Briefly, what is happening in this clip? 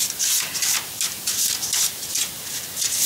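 A deck of tarot cards being shuffled by hand.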